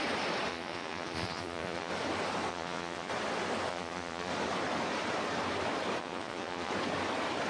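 River water rushing and flowing steadily.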